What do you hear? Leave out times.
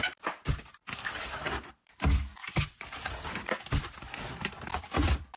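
Groceries being put away on pantry shelves: packaging crinkling and rustling, with irregular knocks and thuds of boxes and cans being set down on the shelves.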